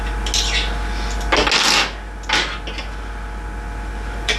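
Small metal parts clinking and scraping as hands fit parts onto a 3D printer's print-head arm: a few sharp clicks and a louder rattling scrape about one and a half seconds in, over a faint steady hum.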